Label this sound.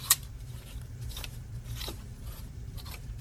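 needle and thread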